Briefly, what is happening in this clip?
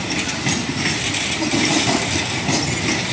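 Coaches of the Ernakulam–Patna Superfast Express rolling past on a departing train: a steady rumble of wheels on rail, with scattered knocks as the wheels cross rail joints.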